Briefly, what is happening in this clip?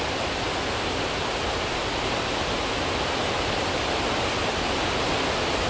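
Steady rushing hiss of a wide curtain waterfall, with many thin streams pouring down a rock face into a pool.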